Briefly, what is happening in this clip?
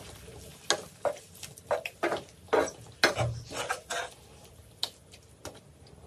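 Wooden spatula stirring chicken pieces in a creamy gravy in a frying pan, knocking and scraping on the pan: faint, irregular light taps with short pauses between.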